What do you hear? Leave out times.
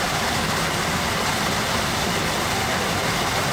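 Steady rushing splash of the Merlion fountain's jet of water pouring into the bay.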